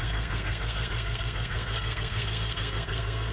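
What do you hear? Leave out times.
LB7 Duramax 6.6-litre V8 turbodiesel in a 2001 GMC Sierra 2500HD, cold-started at about minus ten degrees.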